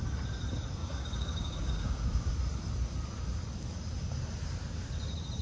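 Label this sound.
crow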